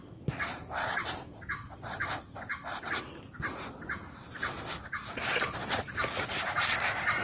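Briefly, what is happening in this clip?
Junglefowl calling and clucking amid scattered clicks and knocks.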